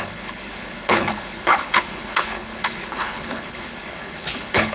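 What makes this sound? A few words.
bamboo chopping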